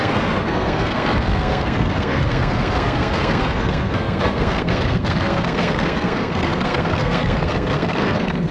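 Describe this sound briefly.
Steady wind and road rumble from a moving vehicle, with wind buffeting the microphone.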